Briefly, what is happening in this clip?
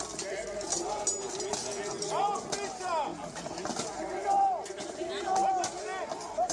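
Spectators shouting and cheering over a full-contact armoured fight, with repeated sharp clanks and knocks of steel weapons striking plate armour and shields.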